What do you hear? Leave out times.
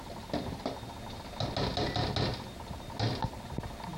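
A metal spoon clinks and knocks against a stainless steel pot while a thick blended mix is stirred as it cooks down. The knocks are scattered.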